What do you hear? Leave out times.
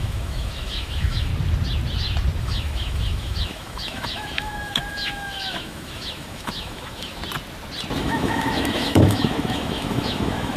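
Small birds chirping rapidly over a low rumble.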